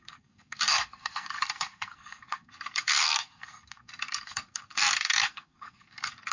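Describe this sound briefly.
Hard plastic toys being handled: clicks and short rattles as a plastic toy garbage truck's hinged bin lid is worked and the truck knocks against other toy cars in a cardboard box.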